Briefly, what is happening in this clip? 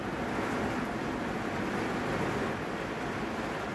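Steady rain falling, an even hiss with no separate drops or knocks standing out.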